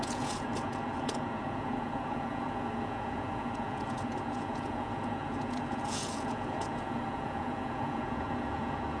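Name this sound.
machine hum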